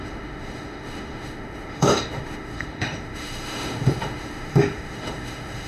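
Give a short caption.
A metal fork clinking on a plate of spaghetti.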